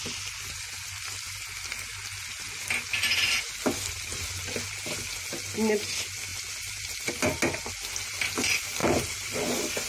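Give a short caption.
Chopped chicken, green capsicum and tomato sizzling in oil in a nonstick frying pan, stirred with a wooden spatula that scrapes the pan and gives a few sharp knocks against it.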